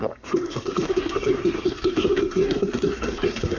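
A person chugging tomato juice from a large glass jug: one swallow at the start, then a long run of rapid gulps over a steady low tone, cut off suddenly just before the end.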